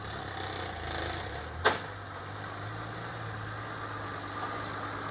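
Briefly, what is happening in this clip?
Small off-road 4x4's engine running as it drives down a rough wooded slope.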